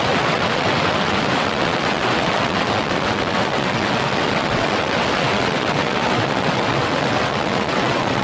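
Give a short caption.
Water pouring over a beaver dam in a small waterfall, a steady loud rushing and splashing.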